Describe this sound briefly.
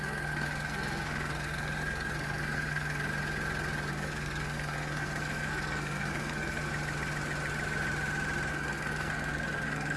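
Dacia Sandero's TCe 90 engine, a 1.0-litre three-cylinder turbo petrol, idling steadily under an open bonnet. A constant high whine runs over the low engine hum.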